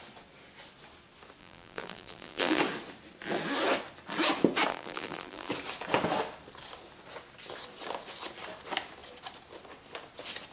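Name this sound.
zipper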